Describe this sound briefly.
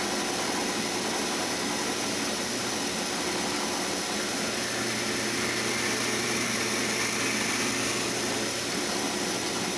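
Drill press running steadily, its bit boring a dowel hole into a cherry handle blank held in a small vise.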